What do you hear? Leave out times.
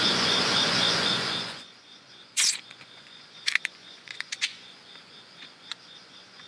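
Crickets chirping in a dense night chorus, a steady high pulsing trill.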